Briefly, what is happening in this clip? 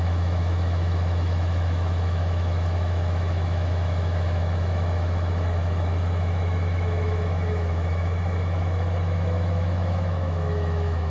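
Komatsu D53A crawler bulldozer's diesel engine running steadily under load as it pushes dirt with its blade, a heavy low drone.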